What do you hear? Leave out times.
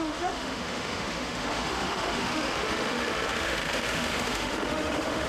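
A motor vehicle passing.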